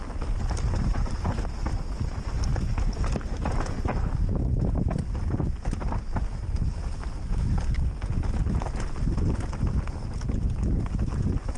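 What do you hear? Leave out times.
Orbea Rallon full-suspension mountain bike descending rough dirt singletrack: a constant loud rumble of wind and tyres on dirt, dense with rapid rattling knocks from the bike over roots and bumps. Heard from a helmet-mounted camera.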